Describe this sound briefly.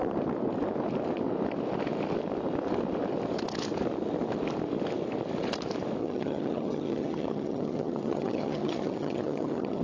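Steady wind rushing over the microphone, mixed with tyre noise from a mountain bike rolling fast on tarmac, broken by three sharp clicks or rattles.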